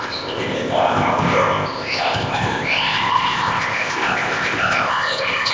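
Basketball sneakers squeaking on a gym floor during play, many short squeaks one after another, with a basketball bouncing.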